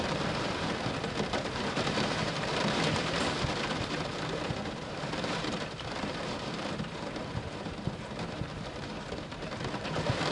Soundscapes > Nature
Light rainfall hitting a window, subtle and soft ambience.
drops, ambience, weather, wet, light, rain, soft, window